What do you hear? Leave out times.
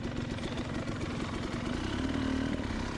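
KTM two-stroke dirt bike engine running at low revs as the bike creeps along, with an even, rapid pulse.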